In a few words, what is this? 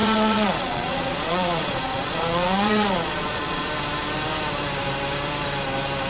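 chainsaw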